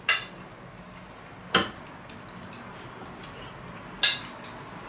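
Metal fork clinking against a plate three times, short sharp clinks a second or two apart.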